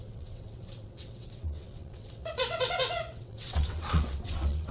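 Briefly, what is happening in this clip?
Siberian husky giving short barks and yips while playing with a plush toy.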